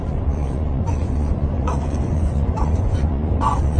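Steady low road rumble inside a moving car's cabin, with a few brief faint sounds about a second apart.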